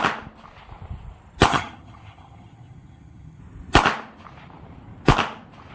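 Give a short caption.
Bul Armory Axe Cleaver full-size 9mm pistol, a Glock 17 clone, fired in slow aimed single shots.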